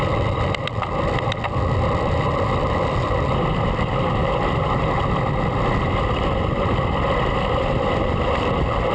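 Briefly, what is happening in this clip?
Steady rush of wind buffeting the camera microphone on a road bike descending fast.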